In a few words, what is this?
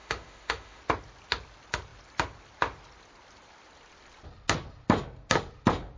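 hatchet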